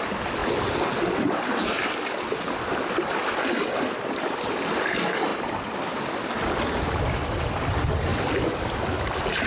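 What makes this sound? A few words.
waves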